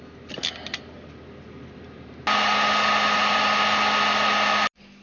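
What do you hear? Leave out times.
A hand crimping tool clicking several times as a ring terminal is crimped onto a wire.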